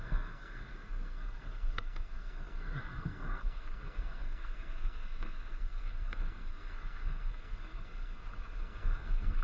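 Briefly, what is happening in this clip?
Inmotion V8 electric unicycle being ridden along a path: a steady rumble and hiss of tyre and air noise on the microphone.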